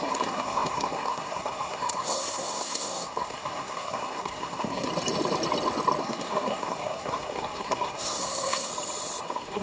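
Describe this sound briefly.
Scuba diver breathing underwater through a regulator.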